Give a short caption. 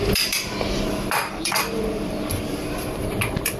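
A few sharp clinks and knocks of glass bowls and kitchen dishes being handled and set down on the counter.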